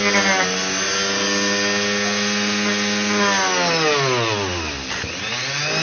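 Dremel rotary tool with a sanding drum running at a steady pitch while it sands EVA foam. About three seconds in, its pitch falls away until the motor nearly stops, around four and a half seconds in. It then climbs back up to full speed.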